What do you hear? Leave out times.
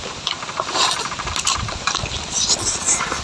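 A person biting and chewing on a chicken foot: faint, scattered mouth clicks and short noises.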